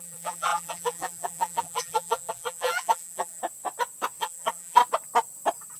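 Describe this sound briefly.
Chickens clucking.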